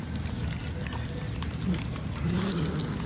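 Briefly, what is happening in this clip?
Several cats chewing and tearing at a cooked chicken carcass, with scattered small clicks of teeth and tearing meat over a low rumble.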